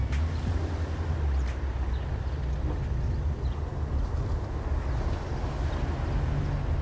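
1969 Dodge Charger's engine running steadily as the car drives at an even speed: a low rumble with road noise.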